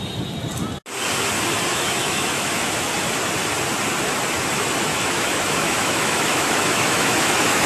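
Steady hiss of rain falling, starting abruptly about a second in and growing slightly louder toward the end. Before it, quiet outdoor ambience with a few bird chirps.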